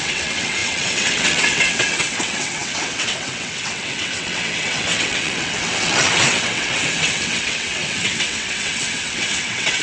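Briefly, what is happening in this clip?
Wheels of a long freight train of open-top gondola wagons rolling past on the rails.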